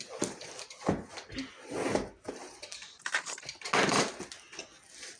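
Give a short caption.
A cardboard parcel being cut open and unpacked: the cutting tool scraping through the packing tape.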